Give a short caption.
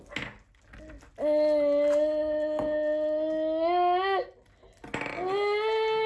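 A young child's voice holding three long, drawn-out sung notes.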